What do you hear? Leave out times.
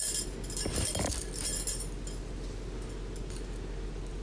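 Small metal jewelry clinking and jingling in a few short bursts as it is handled close to the microphone.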